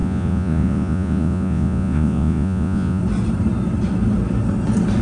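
Steady low rumbling restaurant room noise, with a few faint clinks.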